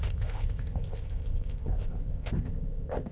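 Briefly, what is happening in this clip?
Water splashing and knocking at the side of a small boat as a hooked stingray is brought up and scooped into a landing net: a string of short, irregular splashes.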